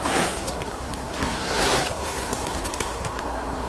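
Footsteps of a walker on a forest path, a few steps, the clearest about half a second and two seconds in.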